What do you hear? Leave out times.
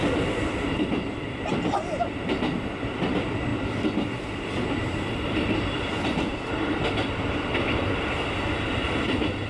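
Keikyu 1500 series electric train running along the track, heard from the cab: steady rolling noise with irregular clicks and clunks of the wheels over rail joints and points, under a steady whine.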